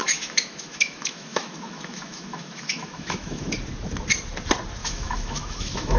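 Scattered sharp pops of tennis balls being struck and bouncing on outdoor hard courts. A low rumble builds from about halfway through and is loudest near the end.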